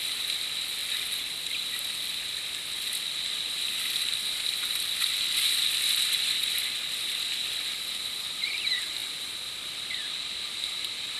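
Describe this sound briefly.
Rushing whitewater of a river rapid heard from a kayak, with water splashing around the boat.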